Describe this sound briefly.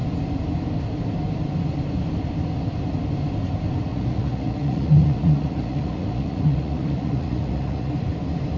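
Steady low rumble inside a passenger train car as it rides along the tracks.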